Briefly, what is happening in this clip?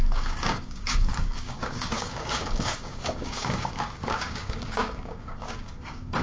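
Foil wrappers of Upper Deck hockey card packs being torn open and crumpled by hand, with cards sliding and shuffling. The crackling and tearing come in irregular spurts throughout.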